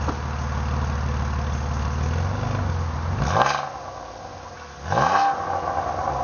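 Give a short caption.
Alfa Romeo 147 GTA's 3.2-litre V6 idling steadily through a Wizard aftermarket exhaust, heard from behind at the tailpipes.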